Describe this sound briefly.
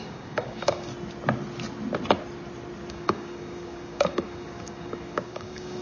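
Metal spoon and silicone spatula stirring sauce in a plastic food container.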